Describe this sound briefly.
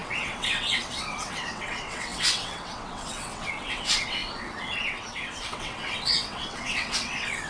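Pet finch giving short chirping calls again and again, with sharp taps scattered through them as it pecks at a hard board.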